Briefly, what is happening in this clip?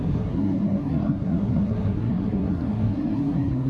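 Royal Caribbean Navigator of the Seas' machinery and ventilation heard on the open top deck: a steady low rumble with a constant hum.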